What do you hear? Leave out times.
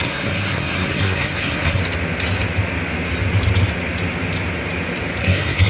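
Cordless drill driving screws into a diesel heater's housing in short runs.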